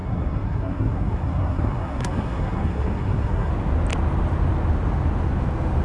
De Berlagebrug, Amsterdam, Nederland - Na de brug.../ After the bridge...
(description in English below)
Er is veel verkeer op de Amsterdamse Berlagebrug. Nadat we via de brug het water waren overgestoken, gingen we via een trap richting de steiger aan het water, hier zit een roeivereniging. Het geluid verandert snel van zeer luidruchtig naar rustig waarbij voornamelijk het geluid van het water en de wind te horen zijn. In de verte is het verkeer van de brug nog wel hoorbaar.
There's a lot of traffic on the Berlage bridge in Amsterdam. After we passed the bridge we went downstairs towards the wharf, there's a rowing club. The sound changes quickly from an uproar to a stillness environment with only the sound of the water and the wind. You can hear the traffic from a distance.
Amsterdam, The Netherlands, 20 September, 16:00